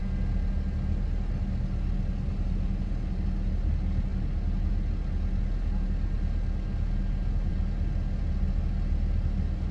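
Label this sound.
car engine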